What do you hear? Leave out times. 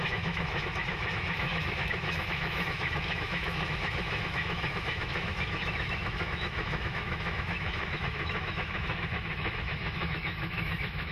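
NGG11 narrow-gauge Garratt steam locomotive's train of wagons rolling close past, wheels clattering on the rails.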